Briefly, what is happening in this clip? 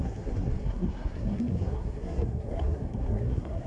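Heavy wind buffeting the microphone as a mountain bike rolls down a dirt road, a steady low rumble with a few faint clicks.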